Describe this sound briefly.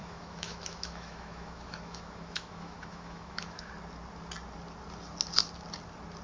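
Close-mouthed chewing of crunchy raw salad vegetables: faint, scattered crunches and mouth clicks over a faint steady low hum.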